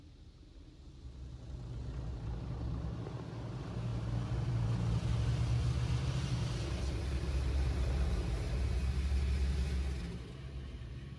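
Car wash equipment running over the vehicle: a low rumble with a broad rushing spray. It builds over a couple of seconds, stays loud for several seconds, then eases off near the end.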